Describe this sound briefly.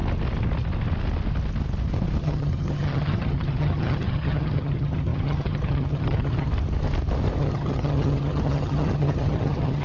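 Wind rushing over the microphone of a moving motorcycle, a loud steady rumble with the motorcycle's engine running underneath.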